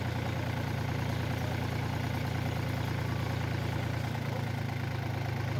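Sonalika tractor's diesel engine running steadily, its rear wheels sunk in loose soil with a loaded trailer behind.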